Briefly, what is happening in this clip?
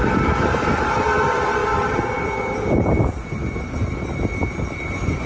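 Passenger train running, heard from an open carriage window: a steady rumble of wheels on rail with wind, and repeated knocks from the track.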